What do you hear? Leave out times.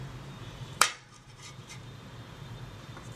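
Rusty steel scissors and pliers clinking and knocking against a metal soaking tray as the scissors are lifted and moved in the liquid: a series of separate sharp clinks.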